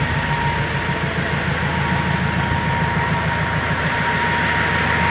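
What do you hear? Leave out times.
Kuhn Primor 3560 straw chopper running.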